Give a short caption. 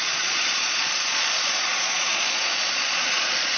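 Steady, loud jet turbine hiss with a faint whine under it, holding an even pitch.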